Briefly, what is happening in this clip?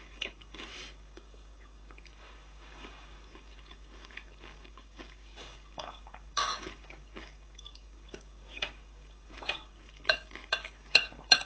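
A person chewing and crunching food close to the microphone, in scattered short crackles.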